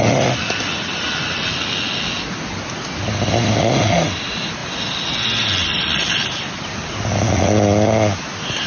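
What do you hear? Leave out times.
Two people snoring in turn.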